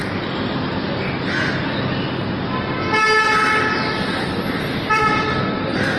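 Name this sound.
crow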